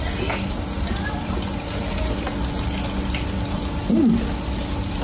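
Breaded pork chop deep-frying in an electric countertop deep fryer: a steady sizzle and bubbling of hot oil. About four seconds in, a brief falling vocal sound from a man.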